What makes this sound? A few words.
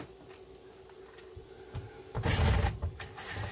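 cordless drill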